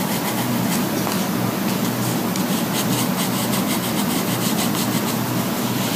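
Pencil scratching on paper in short strokes, faint, with a quick run of strokes in the middle, over a low steady hum.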